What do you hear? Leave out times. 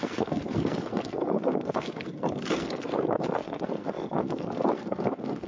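Wind buffeting the microphone, with a plastic bag rustling and crinkling as hands press an oily chum ball out of it into a mesh chum bag.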